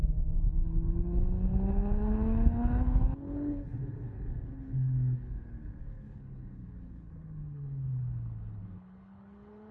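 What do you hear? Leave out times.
Porsche 718 GT4's flat-six engine through a Soul Performance race exhaust, accelerating at moderate throttle.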